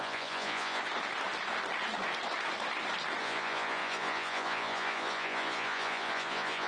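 Audience applauding, starting suddenly and holding at an even level.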